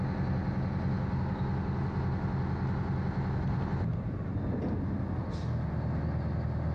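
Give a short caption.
Fire engine idling with a steady low engine hum.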